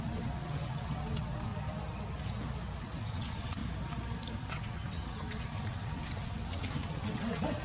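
Steady high-pitched insect chorus, held on two even pitches, over a low rumble, with a single sharp click about three and a half seconds in.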